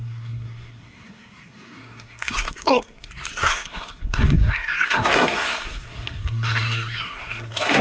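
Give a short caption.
A hooked fish thrashing and splashing at the water's surface as it is fought in to the bank. After a quiet start.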